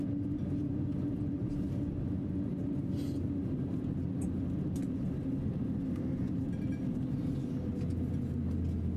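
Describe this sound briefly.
Steady low drone heard inside the cabin of an Airbus A350-900 taxiing, its Rolls-Royce Trent XWB engines at taxi power, with a few faint ticks.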